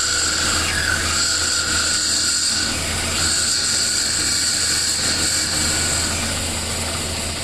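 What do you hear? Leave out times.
Metal lathe running, turning down a pool cue ferrule blank with a cutting tool.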